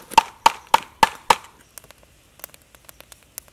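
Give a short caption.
Food preparation with a knife: scattered light knife clicks and scrapes.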